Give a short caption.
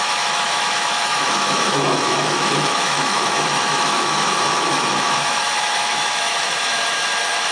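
Colchester Bantam metal lathe running under power feed while screw cutting, its gear train whining steadily.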